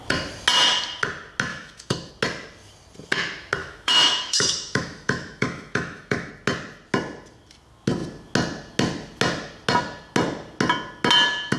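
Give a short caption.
Hammer tapping a new seal into the cast-aluminium bearing housing of a Speed Queen Horizon washer.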